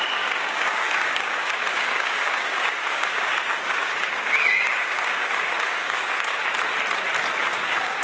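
Crowd applauding steadily, with a brief high call heard over the clapping about four and a half seconds in.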